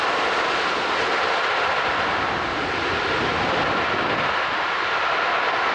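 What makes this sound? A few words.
jet engine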